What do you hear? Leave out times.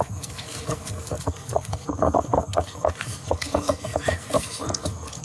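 Eating and food-handling noises: quick crisp clicks and crunches as fresh greens are snapped apart and chewed.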